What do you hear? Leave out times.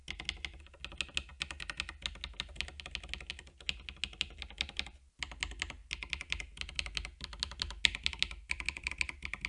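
Rapid, continuous clacking of mechanical key switches being typed on a small custom macro keypad in a 3D-printed case. The case is heard in turn stock, with PE foam pads between the switches and PCB, and with PE foam plus a car sound-deadening mat in the base: mods meant to turn a hollow clack into a deeper tone.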